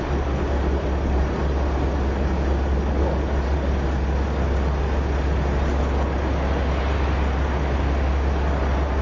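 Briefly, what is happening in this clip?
Steady low rumble of a van engine idling close by, with street traffic noise and faint voices around it.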